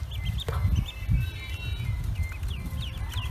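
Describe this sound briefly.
A flock of ducklings peeping in quick runs of short, high calls while they swim in a metal basin.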